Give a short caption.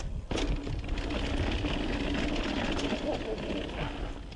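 Mountain bike riding down a dirt trail: a steady rumble of tyres over ground and roots, with the rattle of the bike and many short clicks and knocks.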